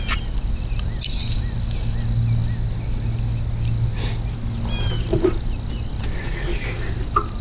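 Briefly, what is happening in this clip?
A steady high drone of insects with scattered short bird chirps over it. A few sharp clicks and knocks come while the shotgun is handled.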